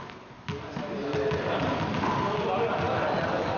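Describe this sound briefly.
Indistinct voices echoing in a large sports hall, with repeated knocks of balls bouncing on the hard floor.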